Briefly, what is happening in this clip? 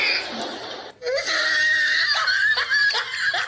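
A few soft clicks.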